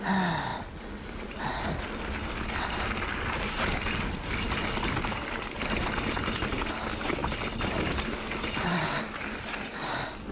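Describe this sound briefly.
Esker Japhy single-speed mountain bike rolling fast down a rough dirt singletrack: tyres crunching over dirt and stones and the bike rattling and clattering with every bump, in a steady run of irregular knocks over a low rush.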